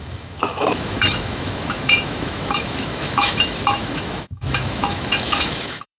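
Light clinks and taps of a ceramic coffee mug being handled on a table, a dozen or so scattered short ringing ticks over faint room background. The sound drops out briefly about two-thirds through and stops shortly before the end.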